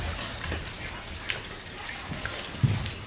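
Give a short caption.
Scattered light clinks and taps of steel plates as children eat rice with their fingers.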